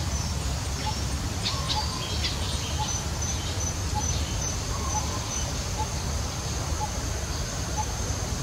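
Outdoor ambience: a short bird note repeating about once a second over a steady, high insect drone and a steady low rumble, with a few brief high chirps about one and a half seconds in.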